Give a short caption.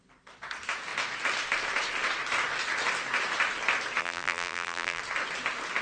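Audience applauding: a moment of quiet.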